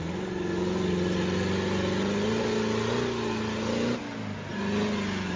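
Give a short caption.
Off-road 4x4 engines labouring up a rocky track, revs rising and falling repeatedly.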